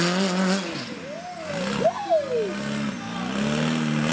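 Rock-crawler buggy's engine revving up and down as it works over boulders, with a quick sharp rev about two seconds in.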